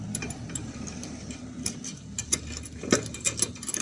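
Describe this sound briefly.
Metal eye bolt being screwed by hand into a freshly drilled hole in a steel trailer stay: a run of small metallic clicks and scrapes as the threads turn.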